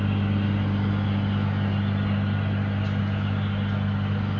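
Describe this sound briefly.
Steady, unchanging low electric hum with a fainter hiss above it, from the running pumps and filtration of a large aquarium.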